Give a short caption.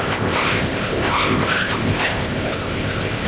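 Freight train's covered hopper and tank cars rolling past over a road crossing, a steady rumble and clatter of steel wheels on the rails.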